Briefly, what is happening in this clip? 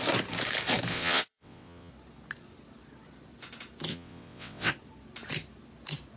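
Slime being worked by hand.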